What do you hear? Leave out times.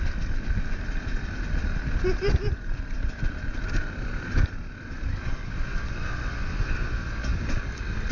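Dirt bike engine running under a rider over rough grassy ground, its revs rising and falling as the throttle is worked, with a low rumble beneath.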